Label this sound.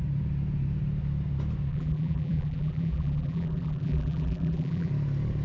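motorcycle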